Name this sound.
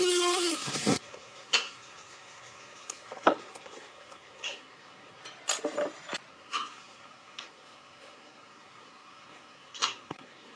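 angle grinder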